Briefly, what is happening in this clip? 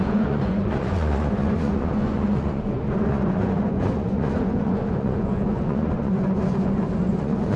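1896 single-truck streetcar running along the track, with a steady low hum from its motors and a rumbling ride, wheels clicking over the rails.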